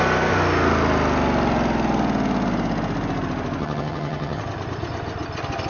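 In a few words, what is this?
generator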